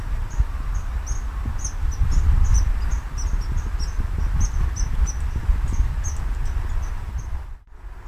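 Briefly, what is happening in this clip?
Squirrel calling from the trees.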